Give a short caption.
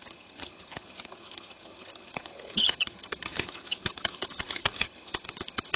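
Plastic knobs being pulled off the control shafts of a Behringer Eurorack UB1202 mixer and set down on a bench.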